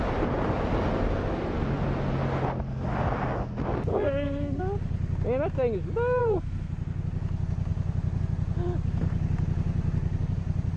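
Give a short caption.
Yamaha FZ-07 parallel-twin engine running under way with heavy wind rush on the helmet-mounted microphone.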